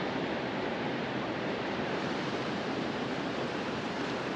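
Ocean surf washing onto the beach, a steady rush of breaking waves.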